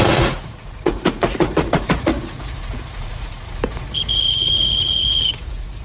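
Knocking and rattling on a glass-paned wooden door: first a loud rapid rattle, then a quick run of about ten sharp knocks. About four seconds in, a high steady whistle-like tone lasts over a second.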